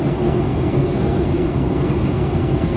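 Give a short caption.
Steady cabin drone of a Boeing 737-800 in descent: engine hum and airflow, with a few steady low tones.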